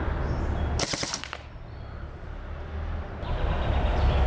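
A quick cluster of sharp cracks about half a second in: a toy airsoft-type gun firing a 0.25 g biodegradable ball at a man's back and the ball striking him. A steady low wind rumble on the microphone grows louder near the end.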